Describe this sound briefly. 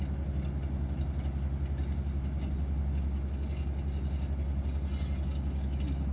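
Large crawler bulldozer's heavy diesel engine running steadily as the machine works, with faint clatter over the deep engine note.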